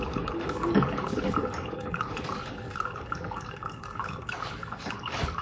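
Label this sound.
coffee maker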